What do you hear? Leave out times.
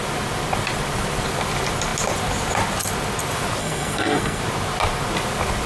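A small screwdriver working the optical drive's retaining screws out of a laptop's plastic base: scattered, irregular light clicks and taps.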